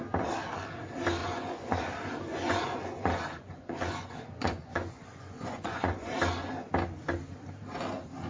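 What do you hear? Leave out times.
Metal ladle stirring and scraping in a nonstick kadai of boiling liquid as fine grain is sprinkled in, with frequent clinks of metal on the pan.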